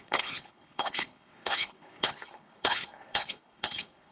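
A spoon scraping and knocking against a kadhai, about two strokes a second, eight in all, each with a short metallic ring, as ghee-roasted vermicelli is scooped out of the pan.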